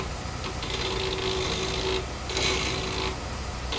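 Steering servo of an Axial SCX10 II RC crawler whirring faintly in short bursts of about a second, as the steering is worked from the transmitter.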